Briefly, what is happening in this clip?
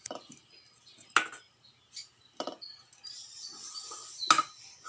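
A rooster crows.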